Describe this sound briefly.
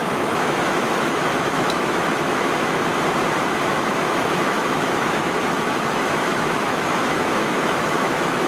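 Steady, even rushing noise of a Boeing 787-9 flight deck in flight, the constant background of air flowing past the cockpit.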